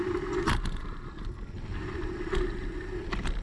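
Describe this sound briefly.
Bicycle riding on a paved path, heard from a GoPro mounted on the bike: steady tyre rumble and wind on the microphone, with scattered rattling clicks.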